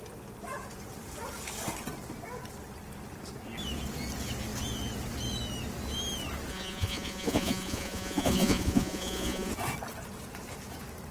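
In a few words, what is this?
engine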